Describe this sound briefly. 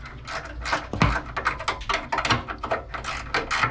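Screwdriver tightening the screws of a plastic cable retainer over the AC cable entry of a Victron Phoenix inverter.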